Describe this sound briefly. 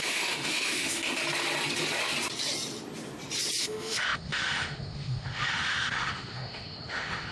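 Aluminium screed bar scraping and grating over wet cement mortar and the edges of the form as it is worked back and forth.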